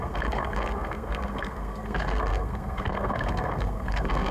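Loaded touring bicycle riding along a rough dirt singletrack: tyres crunching on the dirt and the bike and its bags rattling with irregular knocks, over a steady low rumble.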